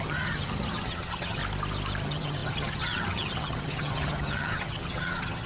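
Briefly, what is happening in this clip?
Ducks calling on the water.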